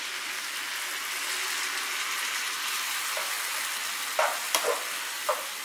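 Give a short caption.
Oncom stir-fry sizzling in hot oil in a pan.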